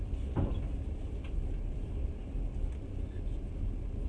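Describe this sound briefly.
Passenger train running along the line, heard from inside the carriage: a steady low rumble of the wheels on the rails, with a few sharp clicks here and there.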